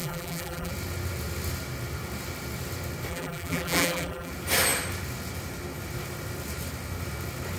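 Steady low machinery hum of a workshop, with two short, loud noises close together about halfway through.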